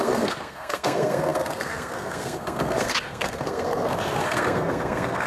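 Skateboard wheels rolling over pavement, broken by a few sharp clacks of the board hitting the ground.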